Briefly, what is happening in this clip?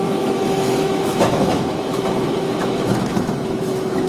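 Tram running, heard from inside the driver's cab.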